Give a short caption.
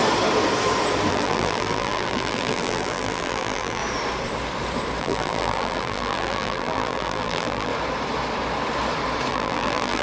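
Heritage railway train running along the line, its wheels and carriages rumbling on the track.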